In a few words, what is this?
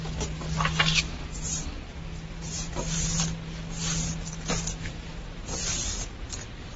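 paper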